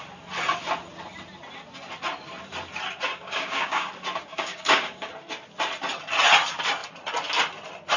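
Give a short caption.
Hand tin snips cutting thin sheet metal: a run of short, uneven snipping clicks as the blades close, with the loose sheet now and then giving a louder metallic rattle as it flexes.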